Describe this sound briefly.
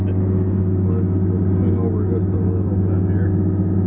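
Timbco feller buncher's diesel engine running steadily at high throttle, heard from inside the cab, with its hot-saw disc felling head spinning to blow snow off with its wind.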